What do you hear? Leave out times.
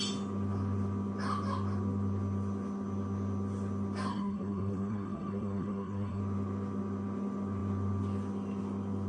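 Steady electrical hum, like a small motor or appliance running, with a few faint soft clicks.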